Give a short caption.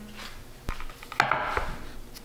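Plastic cling wrap on a meat tray being slit with a knife and peeled back, crinkling and tearing in short bursts.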